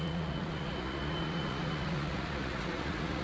Yingge Station, New Taipei City - In the station platform
In the station platform, Train arrival platform
Sony PCM D50+ Soundman OKM II